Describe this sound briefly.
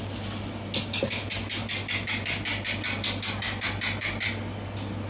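Cleaver slicing a radish thinly on a plastic cutting board.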